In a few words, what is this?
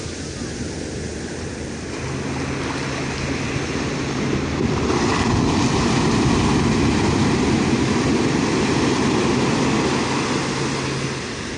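ocean waves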